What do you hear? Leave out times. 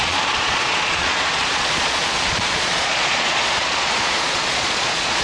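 Steady rushing noise of water, even throughout.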